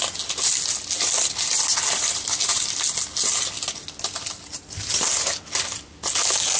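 Dry, crunchy autumn leaves crackling and rustling as they are handled and pressed onto a paper journal page, in several irregular bouts with short pauses between.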